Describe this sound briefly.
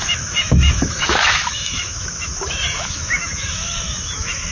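Birds calling at dusk over a river, many short chirps and calls throughout, over a steady high-pitched whine. Scattered low knocks and bumps from the kayak and paddle.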